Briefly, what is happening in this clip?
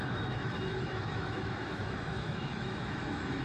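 Turbofan engines of a taxiing Embraer E2 airliner (Pratt & Whitney PW1900G geared turbofans) running steadily at taxi power: a continuous low rumble with a high, steady whine above it.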